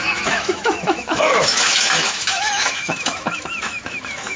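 A man's high-pitched laughter, in quick repeated bursts, mixed with a few light clinks and knocks from the broken glass and plastic of a smashed CRT monitor.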